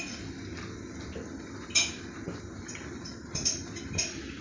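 A wire-mesh skimmer clinks and scrapes against a frying pan as it lifts pakoras out of hot oil, over a steady sizzle of deep-frying. The loudest clink comes about two seconds in, and a few more follow near the end.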